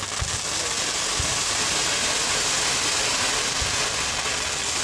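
Firework fountain hissing steadily as it throws up a column of sparks, with three faint low thumps.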